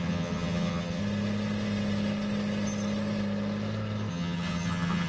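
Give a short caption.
Tracked forestry mulcher running steadily at high revs.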